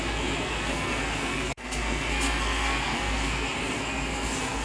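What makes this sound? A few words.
background noise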